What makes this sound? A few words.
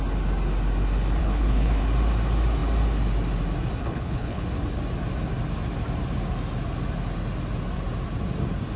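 bus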